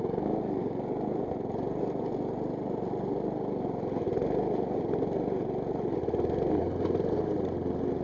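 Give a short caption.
Briggs & Stratton single-cylinder petrol engine of a walk-behind rotary lawn mower running steadily while mowing grass.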